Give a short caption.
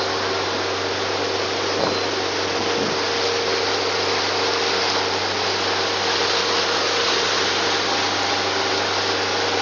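Outboard motor running steadily with the boat under way at speed, mixed with the rush of water in the wake and wind on the microphone.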